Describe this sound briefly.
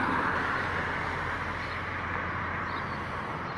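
Two vehicles passing close by, each swelling up and fading away.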